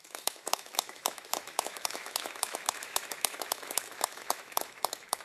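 Applause from a seated audience of delegates, many hands clapping at once. It dies away near the end.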